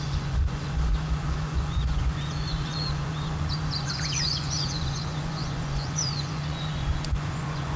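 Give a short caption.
Small birds chirping and twittering in several short bouts over a steady low hum.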